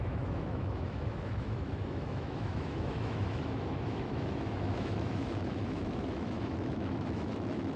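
Atlas-Centaur rocket's engines at liftoff: a loud, steady, deep rumble of rocket exhaust that holds evenly throughout.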